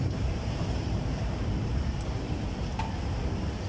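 Steady low rumbling background noise, with a single light click about three seconds in.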